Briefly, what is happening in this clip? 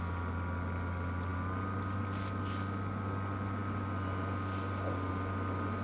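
Electric motor and propeller of a Skywalker RC plane running steadily on its landing approach, the pitch stepping down and back up a few times as the throttle changes.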